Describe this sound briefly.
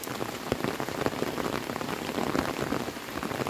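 Steady rain falling, a dense even patter.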